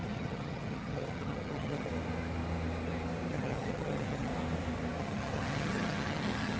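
Parking-lot tram under way: a steady engine drone with road noise. A rushing noise swells briefly near the end.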